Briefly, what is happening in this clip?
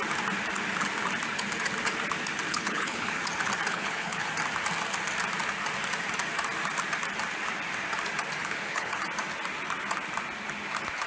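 H0-scale model freight train of hopper wagons rolling along the track: a steady, fast clicking clatter of small metal wheels on the rails and rail joints.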